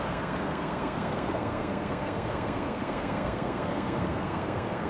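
Steady rushing noise of a ship under way at sea, even and unbroken, with a faint steady tone in the background.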